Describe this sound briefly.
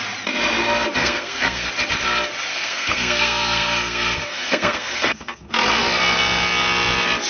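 Electric chisel hammer breaking up cured Chockfast epoxy chocking on a steel engine bed, hammering steadily.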